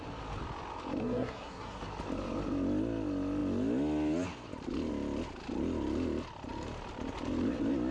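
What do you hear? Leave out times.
Dirt bike engine revving up and down as it is ridden on a rough trail, the pitch rising and falling with each twist of the throttle.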